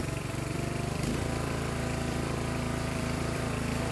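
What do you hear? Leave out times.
A Snapper riding mower's 17.5-horsepower overhead-valve Briggs & Stratton engine being started. After a click.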